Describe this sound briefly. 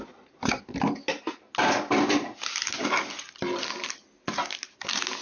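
A cardboard Prizm football-card mega box being opened and its wrapped packs torn and crinkled open, with cards shuffled by hand.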